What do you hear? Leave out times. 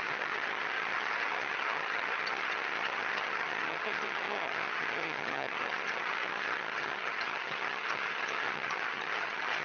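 A large audience applauding, dense and steady.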